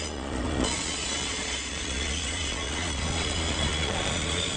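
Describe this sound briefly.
Diesel locomotive passing at the head of a container freight train.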